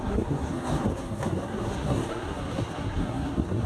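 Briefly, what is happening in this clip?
Bicycle rattling and jolting over a bumpy dirt trail, picked up from the handlebars, with a steady scatter of small knocks and wind buffeting the microphone.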